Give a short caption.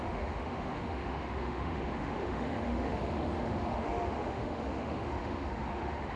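Steady highway traffic noise: an even wash of passing cars and trucks with a low rumble underneath.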